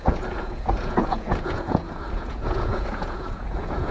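Electric mountain bike clattering over rough trail, with several sharp knocks in the first two seconds over a steady low rumble.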